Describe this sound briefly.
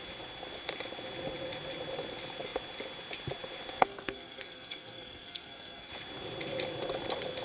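Underwater sound heard through a camera housing.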